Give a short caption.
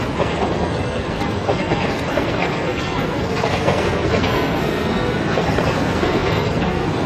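Pakistan Railways passenger coaches rolling slowly past over a level crossing: a steady rumble of wheels on rail with irregular clicks and clacks over the rail joints.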